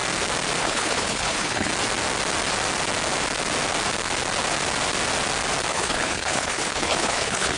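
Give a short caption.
Steady, loud rush of wind and road noise from a Honda Deauville NT650V motorcycle travelling at motorway speed.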